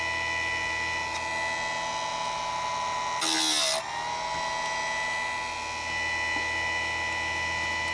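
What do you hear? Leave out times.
Chicago Electric (Harbor Freight) electric chainsaw chain sharpener's motor running with a steady whine.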